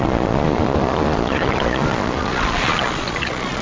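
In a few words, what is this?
ocean waves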